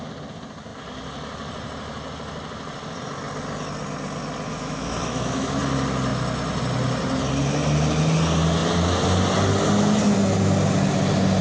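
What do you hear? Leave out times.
Fire engine's diesel engine running.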